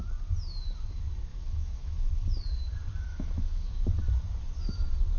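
Steady high-pitched drone of a chorus of crickets or katydids, with a bird giving short high chirps that slide downward, about one a second. Under it a steady low rumble of walking and wind on the microphone.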